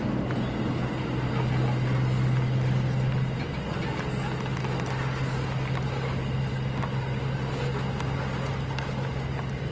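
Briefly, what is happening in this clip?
Grain hopper wagons of a long freight train rolling past on the rails: a continuous rumble of wheels on track.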